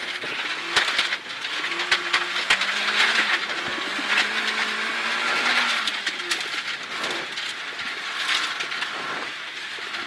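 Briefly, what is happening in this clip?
Rally car driven hard on a gravel stage, heard from inside the cabin.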